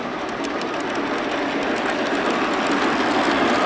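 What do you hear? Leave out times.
Large-scale model train, a streamlined steam locomotive with tender and freight cars, rolling along the track past the listener.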